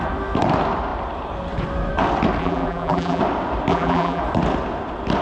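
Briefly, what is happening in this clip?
Padel ball being hit back and forth in a rally.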